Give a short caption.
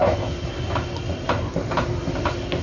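Wooden paddle stirring thick rice-flour and sugar-syrup dough in a steel pot.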